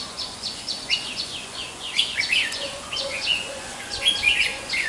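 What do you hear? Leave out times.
Red-whiskered bulbuls calling: repeated bursts of short, bright chirps and quick warbled phrases.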